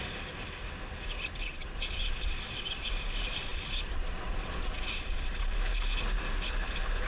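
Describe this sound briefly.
Skis hissing and scraping over packed snow on a downhill run, with wind buffeting the camera's microphone as a low rumble.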